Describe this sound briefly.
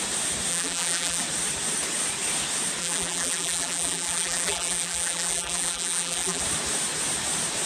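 Steady, high-pitched chorus of forest insects, a continuous rapidly pulsing drone, with a few faint clicks now and then.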